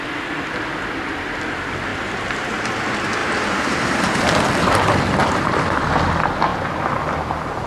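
A car passing close by: its tyre and road noise swells to a peak about five seconds in, with a scatter of small clicks and crackles from the tyres on the road surface, then fades away.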